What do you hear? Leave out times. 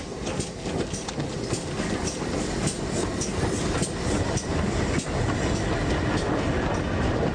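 Steam-hauled passenger train passing close by: GWR Castle Class 4-6-0 no. 4079 Pendennis Castle with a rake of coaches.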